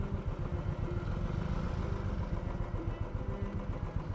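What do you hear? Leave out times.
Royal Enfield Bullet 350's single-cylinder engine idling steadily at close range.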